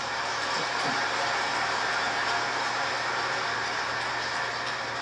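A large audience applauding, a steady wash of clapping that eases off slightly near the end.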